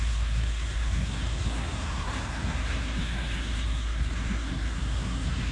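Steady outdoor noise on a phone microphone: a constant low rumble with an even hiss over it, and faint voices in the background.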